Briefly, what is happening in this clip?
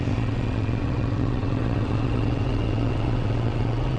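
Triumph Scrambler 900's parallel-twin engine running under way at steady cruising speed.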